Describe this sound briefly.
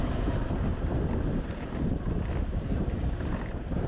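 Motorcycle engine running while riding along a dirt trail, with wind rumbling on the microphone.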